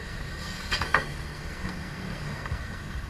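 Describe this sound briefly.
Gas wok burner running with a steady low rumble while a steel ladle stirs a sauce in the wok, knocking against the pan now and then, about five sharp clinks in all.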